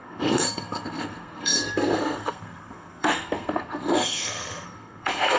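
Several light knocks and clinks of small objects being handled on a tabletop, with some rubbing in between. The sharpest knock comes about three seconds in.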